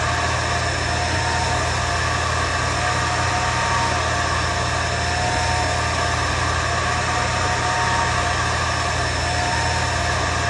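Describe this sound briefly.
Atomstack A10 Pro laser engraver running: a steady fan hum with the whine of the stepper motors as the laser head sweeps back and forth across the work.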